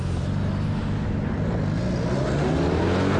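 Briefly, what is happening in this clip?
Car engines running and accelerating in heavy street traffic, heard with wind and road noise on a microphone held out of a moving car's window.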